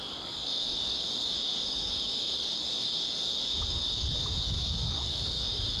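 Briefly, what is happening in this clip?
Loud, steady high-pitched buzzing of a cicada chorus.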